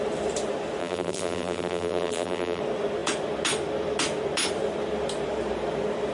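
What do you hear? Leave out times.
Hand hammer striking red-hot mild steel fork tines held in tongs on a steel block: irregular, mostly light blows.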